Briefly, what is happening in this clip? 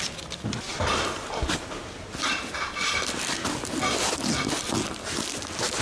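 Nylon tent fabric rustling and crinkling as a rolled tent is handled and packed into its bag, with irregular sharp crinkles and soft knocks.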